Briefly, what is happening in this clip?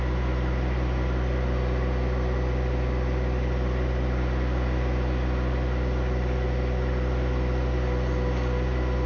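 John Deere 1025R compact tractor's three-cylinder diesel engine running steadily.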